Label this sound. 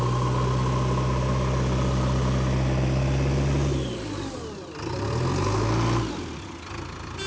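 backhoe loader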